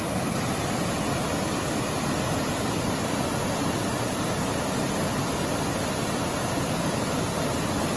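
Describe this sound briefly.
Carter Falls, a waterfall in heavy, muddy flow, cascading down sloping rock ledges into a pool: a deep, steady rush of water that never breaks or changes.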